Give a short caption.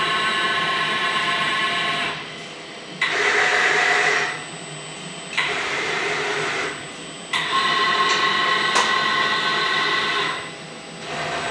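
KUKA industrial robot arm's joint servo drives whining as it moves a 3D laser line sensor between inspection positions.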